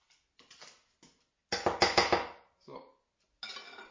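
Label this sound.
spoon and bowl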